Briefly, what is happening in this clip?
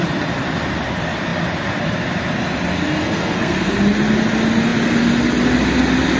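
ET22 electric freight locomotive and its train rolling through the station.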